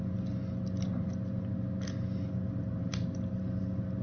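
A steady low hum with a thin constant higher tone, with a few faint clicks and ticks scattered through it.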